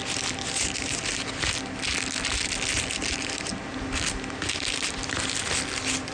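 Plastic packaging crinkling and rustling as it is handled, with scattered small clicks and taps.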